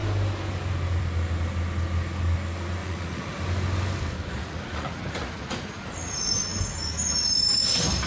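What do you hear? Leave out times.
Heil Curotto-Can garbage truck on an Autocar chassis emptying recycling carts.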